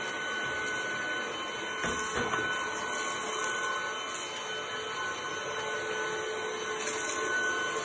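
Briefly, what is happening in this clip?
Cordless stick vacuum cleaner running steadily with a high whine as its floor head is pushed over tiled floor.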